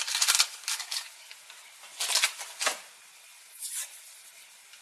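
Adhesive tape being pulled off a roll and torn: a rasping stretch in the first second, then two short rips around two and three seconds in.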